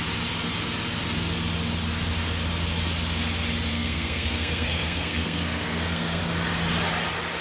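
Steady low engine hum and hiss of a motor vehicle on the street, swelling through the middle and easing near the end.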